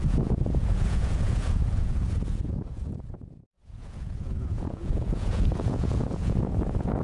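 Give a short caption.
Strong wind buffeting the microphone over the rush of sea water along a sailing yacht's hull as it moves through choppy water.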